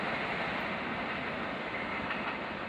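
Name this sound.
subway train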